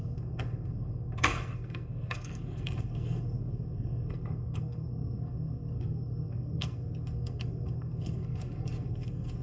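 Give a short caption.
Small metallic clicks and scrapes of hand tools working a wall receptacle: pliers bending wire ends around the terminal screws and a screwdriver tightening them.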